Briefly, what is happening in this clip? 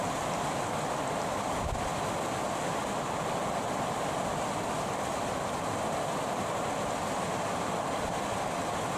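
Steady rush of river water running over shallow rocks.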